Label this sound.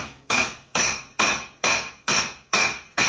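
hammer and chisel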